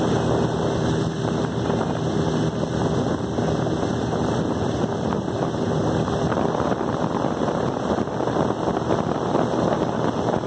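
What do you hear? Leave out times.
Speedboat running at speed: water rushing and spraying along the hull over a steady engine drone, with wind buffeting the microphone.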